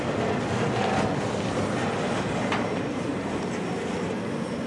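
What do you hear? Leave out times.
Double-stack intermodal freight cars rolling past on steel rails.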